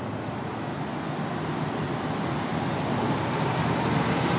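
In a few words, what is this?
road traffic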